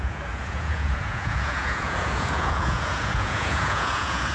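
Benelli 600GT's 600 cc inline-four engine running, heard close to its exhaust, with a steady mechanical hiss that swells a little through the middle.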